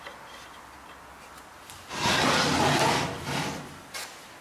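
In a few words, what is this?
wood scraping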